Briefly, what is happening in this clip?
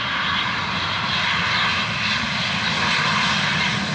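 Airbus A320 jet engines as the airliner lands and passes.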